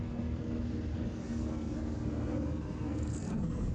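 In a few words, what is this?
engine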